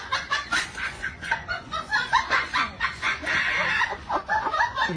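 A rapid string of short animal calls, several a second.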